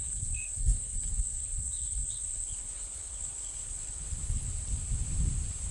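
Gusty low rumble of wind on the microphone over a steady high-pitched insect drone, with a few faint short bird chirps.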